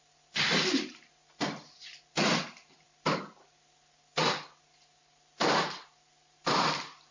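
A light ball being hit back and forth by hand: about seven dull thumps, roughly one a second, each with a short echo in a hall.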